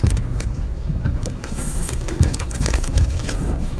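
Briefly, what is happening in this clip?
Paper rustling and a pencil scratching on a scoresheet, with scattered light clicks and taps.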